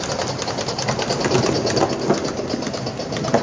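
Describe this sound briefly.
Gauge 1 live-steam Aster GWR pannier tank locomotive running with its train: a fast, even patter of exhaust beats and wheels on the track.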